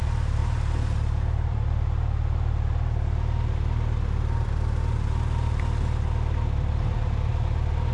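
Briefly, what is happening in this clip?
A vehicle engine drones steadily under way with road noise.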